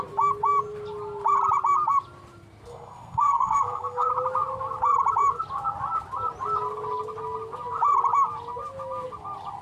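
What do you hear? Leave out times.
Zebra dove (perkutut) singing.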